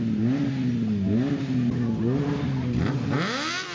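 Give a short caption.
Motorcycle engine revved over and over, the throttle blipped in quick succession so the pitch keeps rising and falling.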